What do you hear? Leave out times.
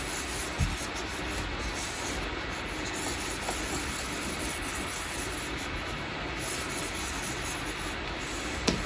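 Stylus nib stroking and scratching faintly across the glass of a Wacom Cintiq Pro 24 pen display.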